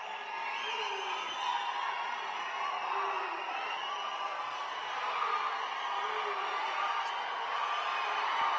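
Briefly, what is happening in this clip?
A large audience cheering and whooping steadily, many voices shouting at once.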